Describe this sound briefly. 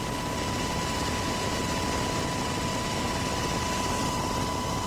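UH-60 Black Hawk helicopter in level flight, heard from inside the cabin: a constant engine and rotor noise with a steady high whine over it.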